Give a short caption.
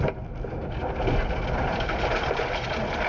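Inside a Renault Clio rally car.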